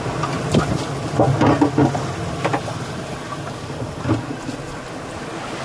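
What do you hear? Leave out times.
Pots and dishes clinking and clattering now and then as they are washed by hand in a bucket in a sailboat's cockpit.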